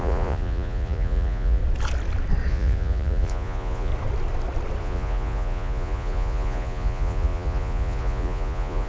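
Creek water rushing steadily over rocks below a spillway, with a couple of faint ticks about two and three and a half seconds in.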